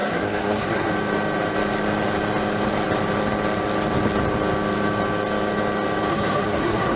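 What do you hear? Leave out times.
Helicopter engine and rotors running steadily, heard from on board: a constant drone with several high whining tones that hold one pitch.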